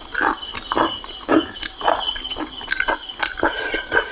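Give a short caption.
Close-up eating sounds of a person chewing fried masala fish and raw onion by hand: many small wet clicks, smacks and crunches. A steady high insect chirring runs behind.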